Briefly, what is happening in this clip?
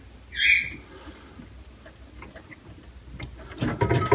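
Light clicks and rattles of plastic parts being handled as an ice maker's wiring and fittings are hooked up.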